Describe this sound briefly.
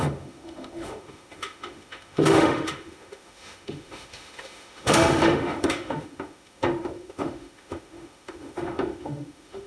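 Knocks, clunks and scrapes of a thermal analyzer's white housing cover being worked loose and lifted off.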